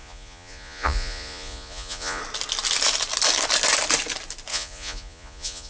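A single thump about a second in, then a Panini Prizm football card pack's foil wrapper crinkling and tearing as it is handled and ripped open by hand.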